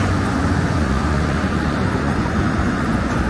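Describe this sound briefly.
Downtown street traffic: a steady wash of passing cars.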